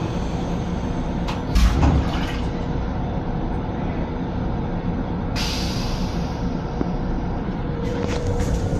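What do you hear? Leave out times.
Steady running noise inside a Metro-North M7 electric railcar, with a constant hum, broken by a few short knocks.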